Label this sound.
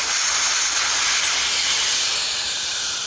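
gas venting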